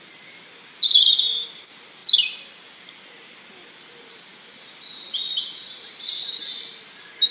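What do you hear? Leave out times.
Birdsong.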